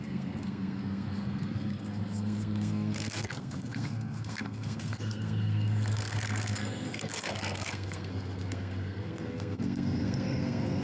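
Hands scraping and crumbling damp clay soil while shaping holes in an earth wall, with a cluster of sharper scrapes partway through. A low steady hum runs underneath.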